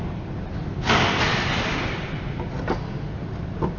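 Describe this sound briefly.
Engine parts being handled by hand during work on the top of the engine.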